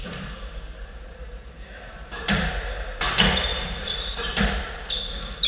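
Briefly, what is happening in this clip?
Squash rally: the ball smacking off rackets and the court walls in quick succession, with short high squeaks of shoes on the wooden floor.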